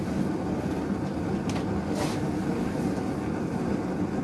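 A steady low rumble with brief rustles about two seconds in, as a person lowers himself into a car's driver's seat.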